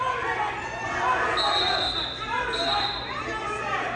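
Several people talking at once in a large gym hall, with two short, steady high tones about a second and a half and nearly three seconds in.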